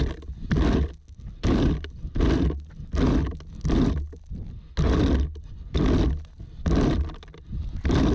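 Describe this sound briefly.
Plastic garden rake scraping in repeated strokes across dry lawn grass and small loose rocks.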